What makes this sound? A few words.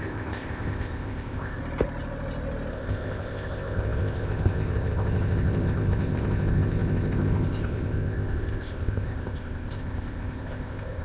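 tractor engine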